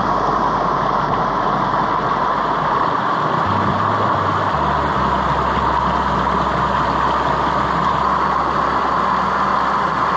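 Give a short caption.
Mountain creek rushing over rocks: a steady hiss of flowing water.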